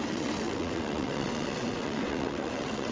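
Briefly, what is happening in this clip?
CSX intermodal freight train of trailers and containers rolling past close by: a loud, steady rumble of wheels on rail, with clicks as the wheels cross the rail joints.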